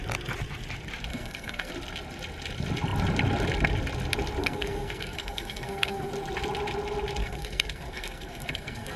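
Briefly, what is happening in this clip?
Underwater sound of a scuba diver breathing through a regulator.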